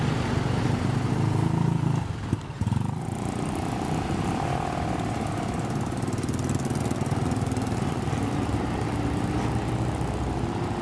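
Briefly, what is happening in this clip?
Diesel buses and other traffic passing on a wet road.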